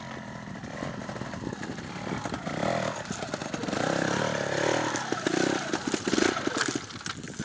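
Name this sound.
motorcycle engine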